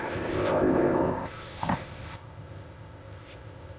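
A cloth wiping and rubbing over the body of a Darex No. 8 cabinet scraper plane, drying off cleaning alcohol, for about a second and a half. Then a short knock about two seconds in, followed by quiet handling.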